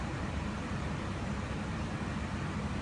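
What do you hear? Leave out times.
Steady rushing cabin noise of an aircraft in cruise flight, airflow and engines blended with a constant low hum.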